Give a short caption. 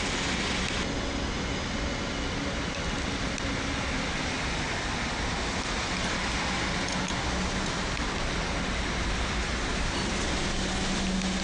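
City transit buses pulling past at the curb in street traffic, with steady engine and tyre noise.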